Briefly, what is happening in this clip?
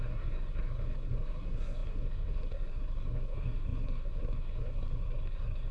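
ATV engine running steadily at idle.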